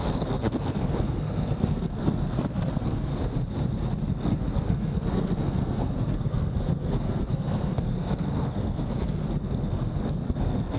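Wind rushing and buffeting over the microphone of a motorcycle at highway speed, over the steady drone of the Honda CBR250R's single-cylinder engine.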